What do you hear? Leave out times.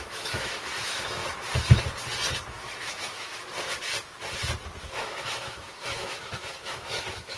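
Cloth rag rustling and rubbing as WD-40 is wiped from a freshly honed engine cylinder bore.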